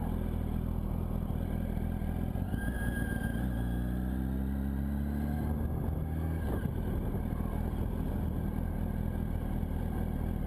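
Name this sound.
motorcycle engine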